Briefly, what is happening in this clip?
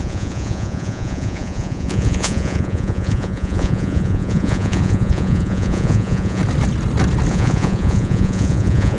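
Car driving on a dirt road, heard from inside the cabin.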